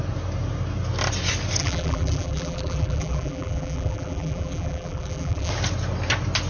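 Pages of a glossy magazine being handled and turned: paper rustles and crackles about a second in and again near the end, over a steady low hum.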